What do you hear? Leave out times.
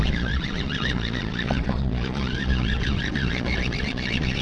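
Water washing against shoreline rocks with wind buffeting the microphone, and a busy run of high, wavering chirps over it.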